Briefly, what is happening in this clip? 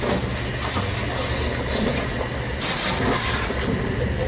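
Steady loud hiss and rumble of stovetop cooking under a pan of simmering sauce, with a few sharp clinks of metal against the pan along the way.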